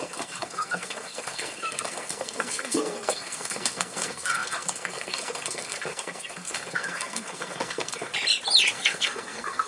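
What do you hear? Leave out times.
Pigeons flapping their wings as they take off and land, with a scatter of short clattering taps throughout. A few short bird calls stand out.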